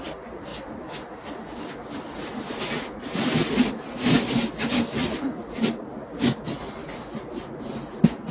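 A snow shovel scraping and scooping through snow in a run of separate strokes from about two and a half to six and a half seconds in, followed by a couple of sharp knocks near the end.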